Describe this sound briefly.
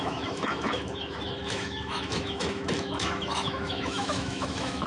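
Backyard poultry and cage birds calling over a steady low hum, with sharp knocks.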